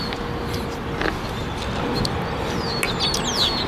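Steady outdoor background noise with a short bird chirp at the very start, and a couple of faint clicks, one about a second in and one about three seconds in, as the backup camera is handled against its bracket.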